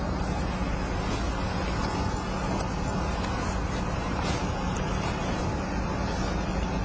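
Steady rushing background noise with a constant low hum and a few faint clicks.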